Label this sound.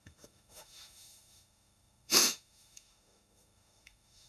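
sneeze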